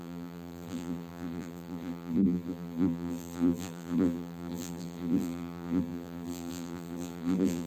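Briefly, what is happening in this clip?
Dry apricot-coloured clay being bitten and chewed.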